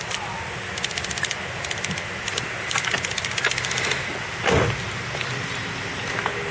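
A car door on a 1998 Mercury Grand Marquis shutting with one sharp thump about four and a half seconds in, over a steady low hum and faint rapid ticking.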